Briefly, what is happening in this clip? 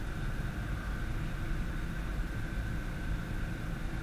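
Nissan GT-R driving, a steady low rumble of engine and road noise.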